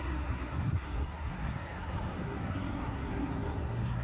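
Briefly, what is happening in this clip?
Road traffic passing.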